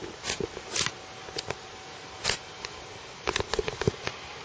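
Irregular sharp clicks and taps: a loud one about half a second in, another at one second, the loudest at two and a half seconds, then a quick run of smaller clicks around three and a half to four seconds in.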